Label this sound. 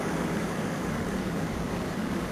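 train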